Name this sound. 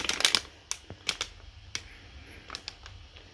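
plastic bag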